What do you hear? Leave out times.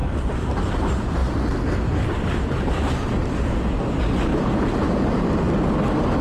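Freight train cars rolling past close by.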